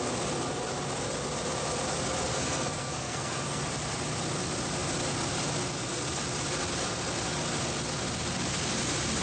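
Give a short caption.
Freight train passing close by.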